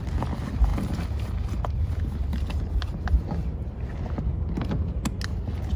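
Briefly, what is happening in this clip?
Rustling and crinkling of a waterproof roll-top backpack being handled and its top opened, with scattered clicks and knocks, over a steady low rumble.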